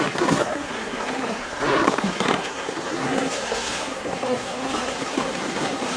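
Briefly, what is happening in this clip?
An elephant wading through a shallow river.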